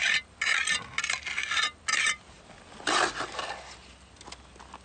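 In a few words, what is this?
scraping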